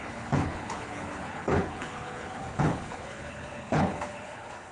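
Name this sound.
ball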